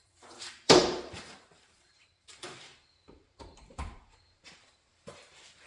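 Clunks and knocks of a chop saw being got out and set in place on a workbench: a sharp loud clunk about a second in, then a run of lighter knocks and a heavier thud near the middle.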